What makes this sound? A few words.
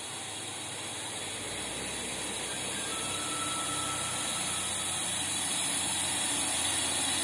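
truck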